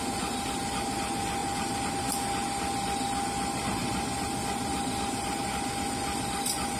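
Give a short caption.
CC201 diesel-electric locomotive idling with a steady drone and a held whine, with a few sharp clicks now and then.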